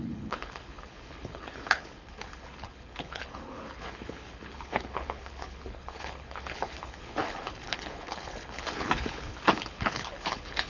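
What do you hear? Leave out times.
Footsteps crunching over weeds and debris on a concrete floor, with many small irregular clicks and crackles.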